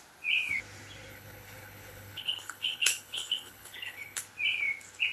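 Small birds chirping in short repeated calls, some dipping slightly in pitch, with a couple of light clicks.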